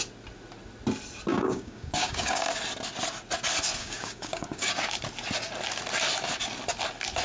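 A few light knocks from a styrofoam packing tray being handled, then clear plastic bags rustling and crinkling in the tray from about two seconds in.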